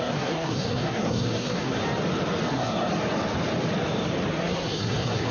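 Steady, loud din of a combat-robot fight: 30 lb robots' drive motors and spinning weapons, with no single hit standing out.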